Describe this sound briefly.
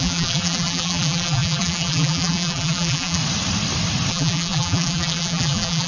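Pork pieces, onion rings and garlic sizzling steadily in hot oil in a nonstick frying pan, over a low steady hum.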